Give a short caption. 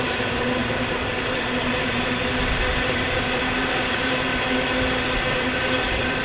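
Freight train running past at a steady speed: a continuous drone with an even, unchanging hum that lasts the whole time.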